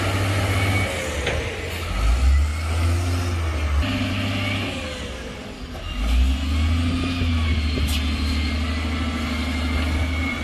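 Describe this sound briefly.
Heavy diesel engines of dump trucks and a wheel loader running, revving up and easing off again and again, with a few sharp knocks along the way.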